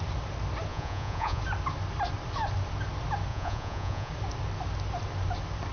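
Newborn schnauzer puppies squeaking and whimpering: a flurry of short, high squeaks in the middle, then a few fainter scattered ones, over a steady low hum.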